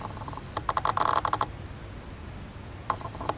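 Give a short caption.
Camera lens autofocus motor whirring and clicking in three short runs while hunting for focus; the lens is noticeably loud.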